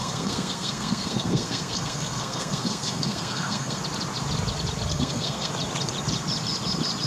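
Rapid high-pitched chirping from a small creature, repeating steadily at about seven chirps a second, over a low rumbling background.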